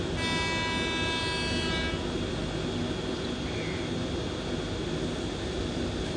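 A train horn sounds once, a steady tone held for about two seconds, beginning about half a second in, over a steady low rumble.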